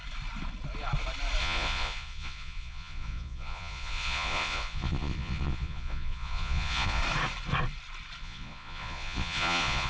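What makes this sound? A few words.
water splashing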